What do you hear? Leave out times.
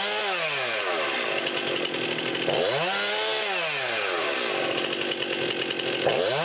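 Brand-new Stihl MS261 C chainsaw's two-stroke engine revved again and again without cutting.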